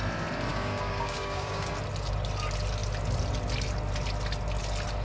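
Water sloshing and splashing as cast aluminium pedal enclosures hung on copper wire are swished through a tub of soapy wash water, cleaning them before plating. Sharper splashes come from about two seconds in, over a steady low hum.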